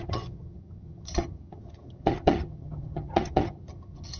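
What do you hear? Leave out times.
A water bottle being slid into a wire motorcycle basket.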